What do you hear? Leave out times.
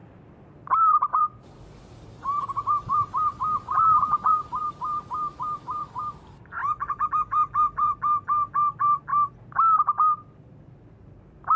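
Zebra dove (perkutut) cooing.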